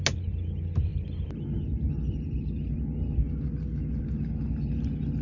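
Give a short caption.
Steady low rumble of a small boat's motor under wind and water noise, with a few sharp clicks.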